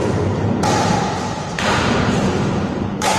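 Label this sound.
badminton racket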